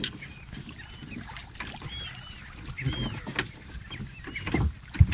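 Hooked king mackerel splashing at the surface beside a small fishing boat, with water lapping the hull. Repeated short high rising-and-falling calls and a few knocks run through it, and the loudest knocks and splashing come about five seconds in.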